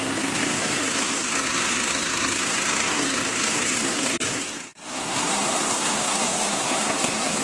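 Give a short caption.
Hot air balloon inflation: a small-engine inflator fan runs steadily.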